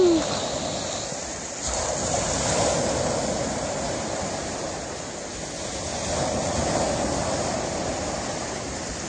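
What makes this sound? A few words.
ocean waves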